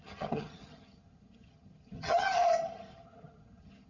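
A man groaning in pain twice: a short, low groan about half a second in, then a louder, longer cry about two seconds in.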